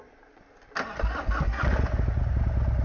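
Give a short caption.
A few faint clicks.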